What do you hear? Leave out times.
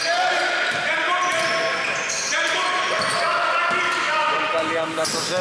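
Basketball being dribbled on a hardwood court during a game in a large indoor gym, with voices calling out over the play.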